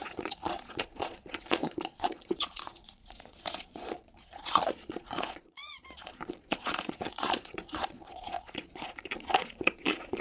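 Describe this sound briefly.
Close-miked crunching and chewing of crispy cheese-seasoned fried chicken: irregular crackly bites and wet chewing.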